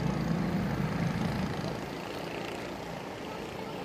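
Engines of junior sprint race cars running on a dirt oval, a steady drone that drops a little about two seconds in.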